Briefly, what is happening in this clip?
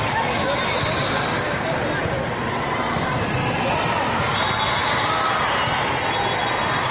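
Echoing din of a busy indoor volleyball tournament hall: many overlapping voices talking and calling, with volleyballs being struck and bouncing on the courts and scattered sharp knocks throughout a rally.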